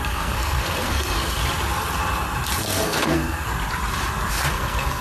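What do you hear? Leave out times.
Water splashing and dripping as dyed cloth is lifted out of a dye vat with a paddle, over a steady sound of water.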